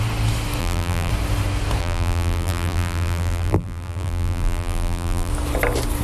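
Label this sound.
ratchet wrench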